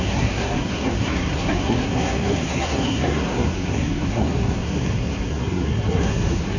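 Steel wheels of a State Railway of Thailand passenger coach rolling over yard track, rumbling steadily with irregular clicks and clacks as they cross rail joints and points, and faint brief wheel squeal.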